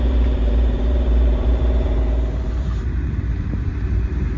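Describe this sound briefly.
Fendt 314 Vario tractor engine running steadily under load while it works the field with a front-mounted power harrow and a planter.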